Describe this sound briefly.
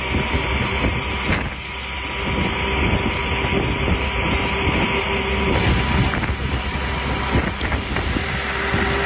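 Traffic noise from a slow convoy of cars and motorcycles on a motorway: continuous engine and tyre noise with a low rumble and a steady tone running through much of it.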